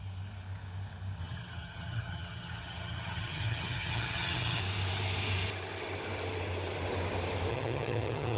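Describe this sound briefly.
Diesel railcar express train passing at speed over a short rail bridge: its running noise builds to a peak and fades away.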